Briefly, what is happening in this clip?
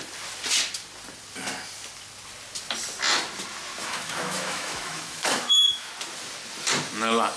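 Scattered knocks and handling noises in a small room.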